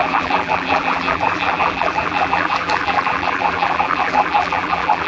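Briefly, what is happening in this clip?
H0-scale model freight train rolling past: a steady rhythmic clatter of many small wheels on the track with a hum, slowly fading as the wagons move away.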